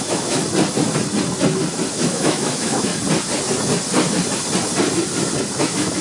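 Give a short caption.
Steam locomotive running just ahead, heard from an open carriage window: a fast, steady beat of exhaust chuffs over continuous steam hiss and the rumble of the wheels on the rails.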